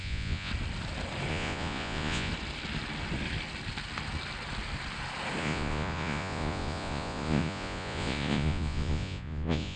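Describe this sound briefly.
Inline skates with 80 mm 86A Revolver wheels rolling on coarse asphalt, with wind buffeting the microphone: a continuous rumbling hiss broken by frequent short clicks and knocks.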